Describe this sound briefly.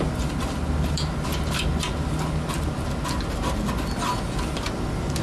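Brush strokes rubbing and scrubbing across a painting surface.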